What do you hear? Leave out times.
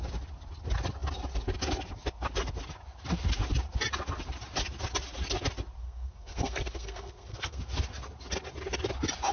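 Irregular clicks, knocks and rattles of plastic and metal as a car's manual gear shifter housing and its shift cables are handled and fitted by hand.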